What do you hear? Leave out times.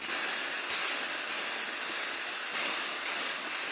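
Aerosol spray paint can hissing: two short spurts.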